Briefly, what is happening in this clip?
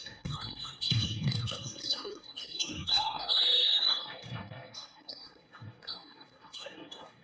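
A basketball dribbled on a hardwood gym floor, in irregular bounces, echoing in a large gym.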